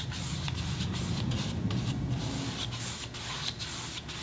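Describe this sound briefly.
Paintbrush stroking back and forth across a canvas with acrylic paint.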